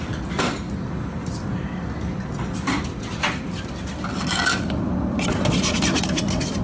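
Clinks, knocks and rubbing from a plastic mixing cup and paint tins being handled on a workbench, with the sharpest knock about four and a half seconds in and more clatter near the end, over a steady low hum.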